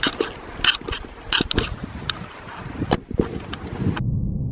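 A run of sharp, irregular clicks and cracks, several of them loud, followed from about four seconds in by a low steady hum.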